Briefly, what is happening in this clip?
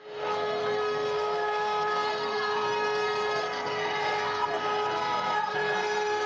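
Several vehicle horns held in long, steady, continuous honks over crowd voices.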